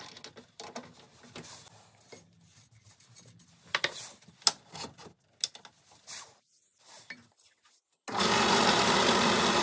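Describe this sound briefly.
Benchtop drill press motor running steadily while drilling holes through the wooden handle scales and steel tang of a knife.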